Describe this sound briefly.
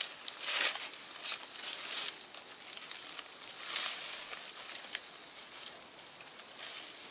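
Outdoor ambience: a steady high-pitched hiss with scattered short rustles and crackles.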